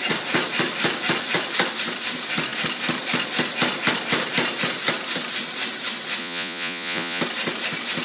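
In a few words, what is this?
power hammer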